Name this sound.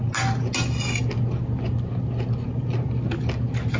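fork on plate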